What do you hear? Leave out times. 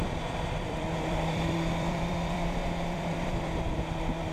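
Suzuki Bandit 600's inline-four engine running steadily on the move, heard from the rider's seat with wind rushing over the microphone.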